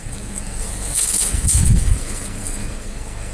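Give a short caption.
Blue-and-gold macaw flapping its wings among leafy branches.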